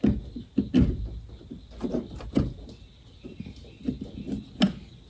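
Clicks and light scrapes of a long screwdriver working the PV input terminal block of an EG4 18kPV inverter as a ferrule-crimped wire is pushed in. Sharper clicks come about a second in, at around two and a half seconds, and near the end.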